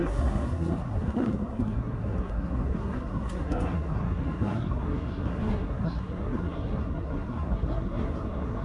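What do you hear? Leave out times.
Keihan limited express train running, heard from inside the passenger car: a steady low rumble of wheels and running gear, with a faint steady tone above it.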